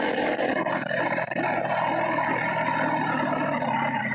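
Small gasoline engine of a motorized bicycle running steadily while riding, its note holding one pitch. Wind rushes over the microphone and eases about half a second in.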